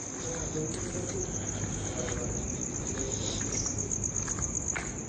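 Crickets chirping in a steady high trill, with a single sharp click about five seconds in.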